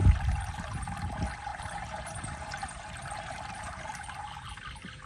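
Liquid pouring in a thin, steady trickle from a plastic bottle into the strainer of a backpack sprayer's tank, after a brief low thump at the start.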